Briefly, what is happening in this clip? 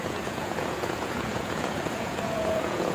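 Steady rain falling on a corrugated metal roof and the wet ground, growing slightly louder over the stretch.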